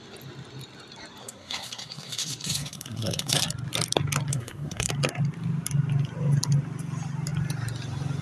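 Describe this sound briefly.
Close handling noise on a phone microphone.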